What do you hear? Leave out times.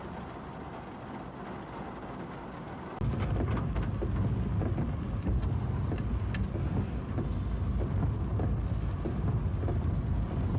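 Heavy rain pouring onto a wet city street.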